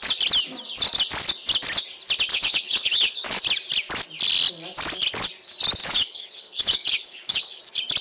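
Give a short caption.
Yellow-fronted canary (Mozambique canary) singing: long runs of rapid, high-pitched twittering, broken by two short pauses.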